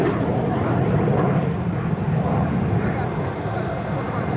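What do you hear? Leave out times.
Jet noise from Slovak MiG-29AS fighters, twin RD-33 turbofans, flying a low display pass. A steady, loud rushing sound.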